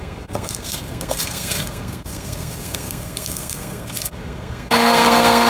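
Handheld battery milk frother switched on in a mug of tea, whirring steadily for about a second near the end, blending the butter and cocoa into a froth; it is the loudest sound and stops abruptly. Before it, faint clicks and crinkly rustling as ingredients are handled over the mug.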